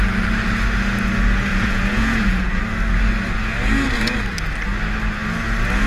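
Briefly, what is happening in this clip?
2014 Arctic Cat M8000 Sno-Pro snowmobile's two-stroke twin engine running under way, its revs rising and falling again and again as the throttle is worked.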